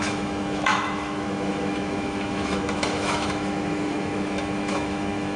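Small clicks and taps of a screwdriver and wire leads being fastened to a terminal, with one sharp click about a second in, over a steady hum.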